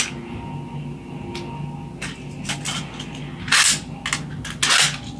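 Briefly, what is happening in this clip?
Scattered small plastic clicks as Beyblade Burst tops and launchers are handled.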